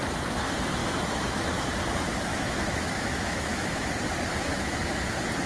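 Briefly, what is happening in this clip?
Floodwater from the River Waveney running fast across a flooded path and grass: a steady, unbroken rush of water.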